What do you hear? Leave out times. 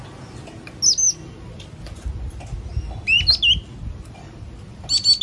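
Yellow-cheeked tit calling.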